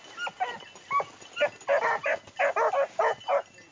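Beagles yelping and yipping in a quick run of short, high calls, about a dozen, crowding together and overlapping in the second half.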